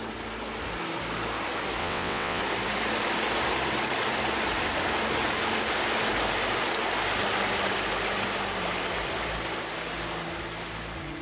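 Fast-running shallow mountain beck rushing over rocks and boulders, a steady rush of water that swells toward the middle and eases slightly near the end.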